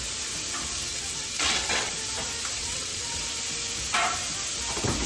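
Sausage patties sizzling steadily on an electric griddle. Two sharp knocks come about a second and a half and about four seconds in, and a duller thump comes near the end.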